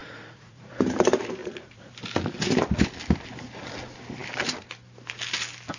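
Rummaging in a cardboard box: the cardboard and the items inside rustle, scrape and knock in irregular bursts, with handling knocks on the phone as it swings about.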